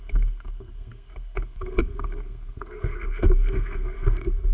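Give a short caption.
Handling noise from a camera mounted on an airsoft sniper rifle as it is carried on foot through dry grass: irregular knocks and rubbing from the rifle, footsteps and grass swishing, over a low rumble.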